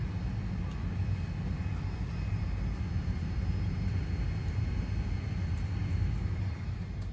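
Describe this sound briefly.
Rolls-Royce Trent 1000 turbofan on a Boeing 787-9 starting up, heard from inside the cabin.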